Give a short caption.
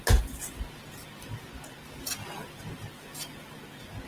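Tarot cards being shuffled by hand.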